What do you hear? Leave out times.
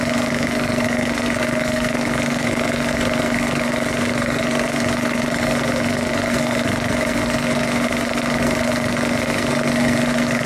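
Film projector running.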